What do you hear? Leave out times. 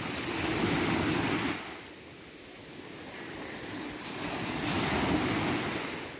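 Small sea waves breaking and washing up a sandy beach.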